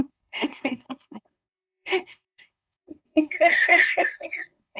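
People laughing over a video call, in short, choppy bursts, with a few words mixed in.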